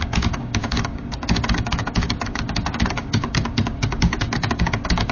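Rapid, irregular clicking of typing on a keyboard, several keystrokes a second, stopping shortly before the end.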